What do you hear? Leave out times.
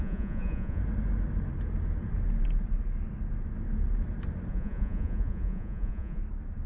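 Car driving along a road.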